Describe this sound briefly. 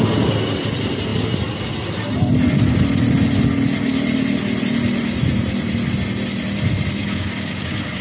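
Repeated scraping and rubbing strokes.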